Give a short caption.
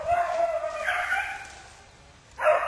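A pack of hunting beagles baying as they run a rabbit's line.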